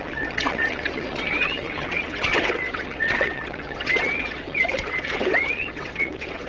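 Birds chirping in short whistled notes, some rising and some falling, over a running stream, with splashes and knocks as bare feet step through shallow water and over rocks.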